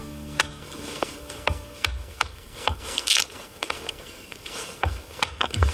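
A wooden baton knocking on the spine of an Adventure Sworn Explorer bushcraft knife, driving it down through a short log to split it. About ten sharp, irregular knocks, some close together, as the wood splits.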